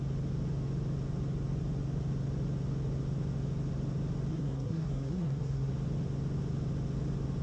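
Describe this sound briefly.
Helicopter in steady cruising flight, heard from inside the cabin: a loud, unchanging drone of engine and rotors with a strong low hum.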